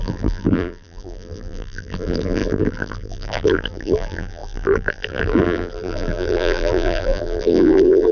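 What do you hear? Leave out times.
Water gurgling and sloshing around an underwater camera, in irregular surges of muffled noise.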